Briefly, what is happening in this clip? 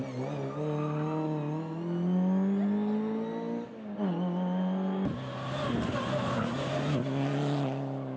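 Classic rally cars, Ford Escort Mk2s and an Audi Quattro among them, accelerating hard past one after another. Each engine note climbs as it revs up and drops back at the gear changes. The sound cuts abruptly from one car to the next several times.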